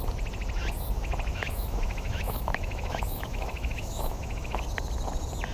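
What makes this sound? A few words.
footsteps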